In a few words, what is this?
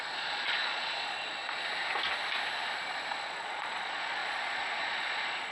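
barn owl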